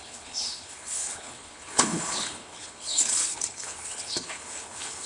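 Small birds chirping, with a few dull knocks from work at the base of a bamboo post; the loudest knock comes about one and a half seconds in and another a couple of seconds later.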